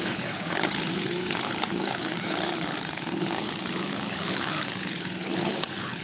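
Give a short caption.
A procession of motorcycles riding slowly past, a touring trike, sport bikes and cruisers, their engines running loud with pitch rising and falling as riders rev, under a constant mix of people's voices.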